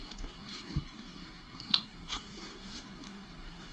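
Hands handling a bundle of electrical wires and a plastic connector: light rustling with a few sharp clicks, the loudest about two seconds in.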